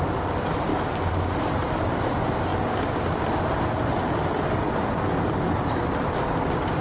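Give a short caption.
Diesel shunting locomotive engines running at idle.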